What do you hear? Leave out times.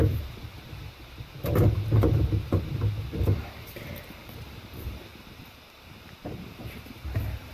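Plastic lower spray arm of a GE dishwasher being gripped and worked by hand inside the tub: irregular plastic clicks and knocks over rumbling handling noise.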